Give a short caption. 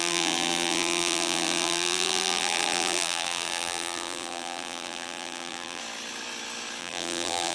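Chainsaw cutting into a tree trunk at high revs.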